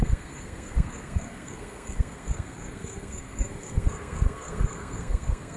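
Insects chirping: one high-pitched chirp repeating evenly about three times a second over a steady high drone. Irregular low thumps of wind or handling noise on the microphone run beneath.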